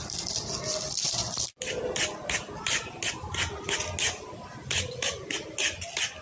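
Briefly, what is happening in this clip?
Fresh red carrots being scraped by hand.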